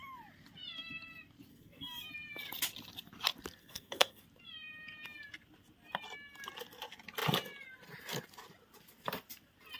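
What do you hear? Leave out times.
Very young kittens mewing over and over, in short high-pitched calls that arch and fall in pitch, with occasional sharp knocks and scratching.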